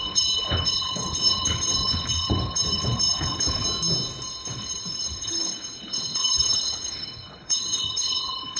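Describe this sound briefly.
A bell rung over and over, its ringing tone held between strokes.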